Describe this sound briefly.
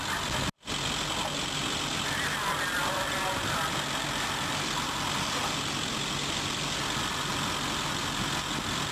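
Fire truck engines idling in a steady drone, with voices faintly in the background.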